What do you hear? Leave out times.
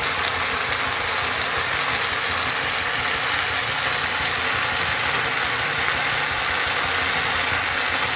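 Onions, tomatoes and green peas sizzling as they fry in oil in a kadhai.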